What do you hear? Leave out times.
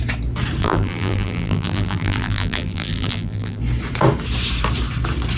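Hands sliding, gathering and tapping paper trading cards into stacks on a playmat: a run of soft rustles and small clicks.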